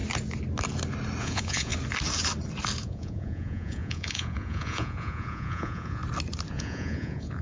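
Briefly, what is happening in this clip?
Thin metal foil tape crinkling and clicking as it is handled.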